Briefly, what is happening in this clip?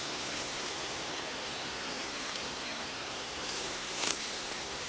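Light rain falling on the leaf litter.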